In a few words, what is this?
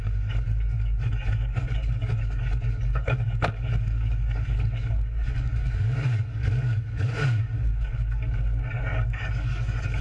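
race car engine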